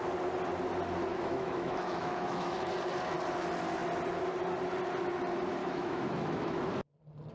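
Late model stock cars' V8 engines running at speed on the track, a loud steady engine drone with a slowly drifting pitch. It cuts off abruptly about six and a half seconds in, leaving a much quieter background.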